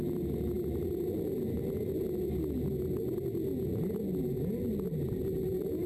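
Many motorcycle engines running together, several of them revving so that the engine pitch rises and falls again and again.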